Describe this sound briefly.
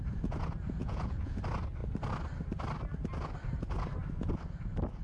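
A Thoroughbred galloping on turf.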